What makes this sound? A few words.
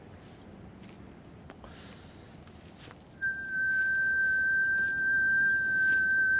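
tone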